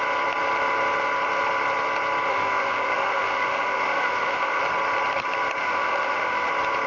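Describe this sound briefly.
Yamaha Ténéré 700's parallel-twin engine running at a steady cruising speed: a constant drone that holds one pitch without revving up or down.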